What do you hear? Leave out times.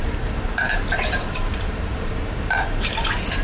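Lemon juice and clam juice poured back and forth between two drinking glasses, the liquid splashing into the glass, with several sharp clinks of glass against glass.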